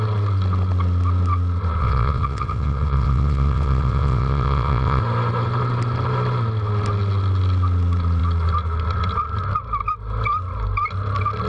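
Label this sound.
dirt bike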